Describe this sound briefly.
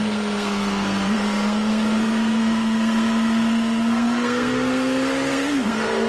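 Honda CBR Fireblade's inline-four engine heard from the rider's seat at track speed. The engine note climbs under acceleration and drops back as the bike slows for corners, breaking sharply at gear changes a few times, over heavy wind noise.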